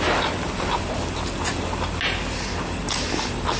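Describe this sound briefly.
Close-up mouth sounds of eating soft fish and rice by hand: chewing with irregular sharp wet lip smacks and clicks, over a faint steady low hum.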